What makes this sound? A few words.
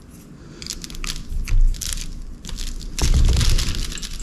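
steering gearbox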